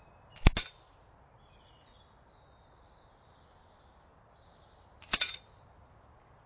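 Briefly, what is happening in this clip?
Air rifle pellets striking a metal spinner target.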